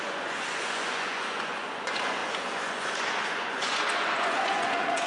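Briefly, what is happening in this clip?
Ice hockey play heard in an arena: skates scraping on the ice under a steady noise, with five or so sharp knocks of puck and sticks against the boards and ice.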